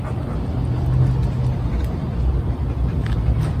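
A puppy panting in the heat, faintly, over a steady low rumble on the phone's microphone.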